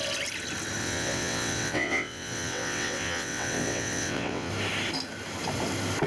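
Silicone whisk stirring a béchamel of roux and hot milk in a nonstick saucepan, scraping and squeaking against the pan.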